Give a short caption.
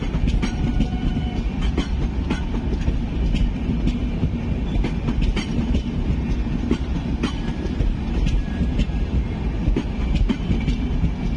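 Humsafar Express LHB passenger coaches rolling slowly past at close range: a steady rumble of wheels on rails with irregular clicks as the wheels cross rail joints.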